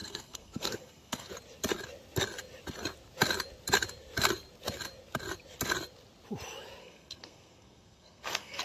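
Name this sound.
pick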